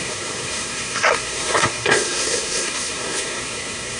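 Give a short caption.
Domestic cat giving a handful of short, pitched calls while play-fighting with a hand.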